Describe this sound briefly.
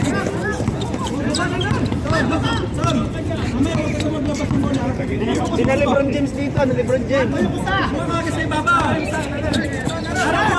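Spectators and players chattering and calling out in overlapping voices, with short thuds of a basketball bouncing on a hard court scattered through.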